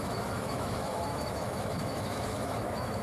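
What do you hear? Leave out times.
Steam traction engine running and driving a circular saw bench through a long flat belt: a steady mechanical clatter and rumble with a thin, steady high whine over it.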